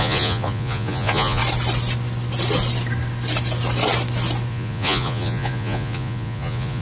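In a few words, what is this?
ribbon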